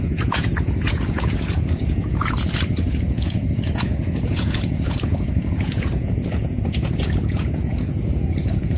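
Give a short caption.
Hands groping and splashing in shallow muddy water, giving scattered small splashes and drips.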